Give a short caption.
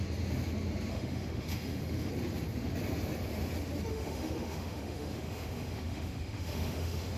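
A diesel locomotive hauling a catenary maintenance train past.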